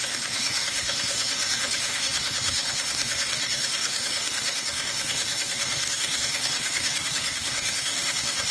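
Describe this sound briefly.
Electric starter cranking a 1993 Yamaha Razz's small two-stroke engine in a steady, rapid chugging rhythm, with the engine not catching. It is a cold start with the choke cable seized, so the engine gets no choke.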